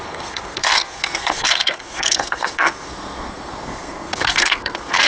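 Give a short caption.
Small metal sewing-machine accessories clinking and rattling against each other and the wooden case as they are handled, in irregular sharp clicks and short clatters with quiet gaps between them.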